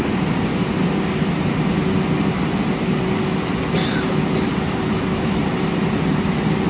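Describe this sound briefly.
Airbus A320 jet engines and cabin air droning steadily, heard from inside the passenger cabin as the airliner taxis.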